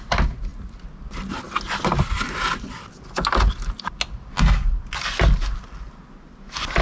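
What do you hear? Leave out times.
Plastic clicks, knocks and rustling from a 1988 Nissan D21's instrument cluster and its wiring-harness connectors being handled and worked loose by a gloved hand. The knocks come irregularly.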